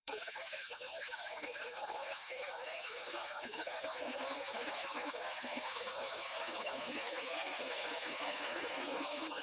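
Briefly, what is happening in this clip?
Chorus of insects making a steady, high-pitched drone that starts abruptly and eases off slightly over time.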